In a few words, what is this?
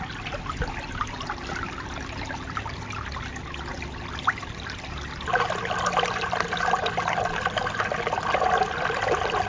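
water waves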